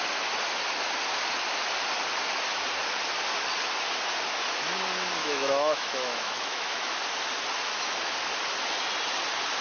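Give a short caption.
Mountain stream running steadily over rocks.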